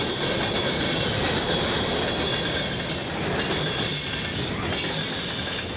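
Freight train's covered hopper cars rolling past close by: a loud, steady rumble of steel wheels on rail with a high-pitched wheel squeal over it. Near the end, the last car goes by.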